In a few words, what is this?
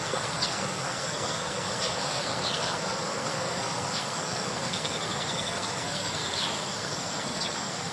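bird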